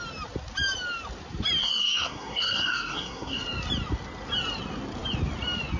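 Gulls calling, a run of about a dozen short downward-sliding cries, several overlapping around two seconds in, over a low rumble.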